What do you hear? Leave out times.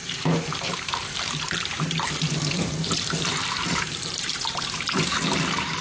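Tap water running into a stainless steel kitchen sink and splashing on a plate as dishes are rinsed.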